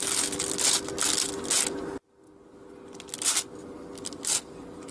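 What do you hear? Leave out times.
Baking paper crinkling as hands press and stretch bread dough out flat on it.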